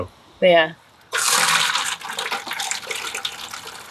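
Water pouring from a hose fitting into a plastic bucket, starting suddenly about a second in and slowly getting quieter.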